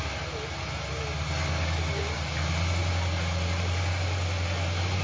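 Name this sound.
buggy engine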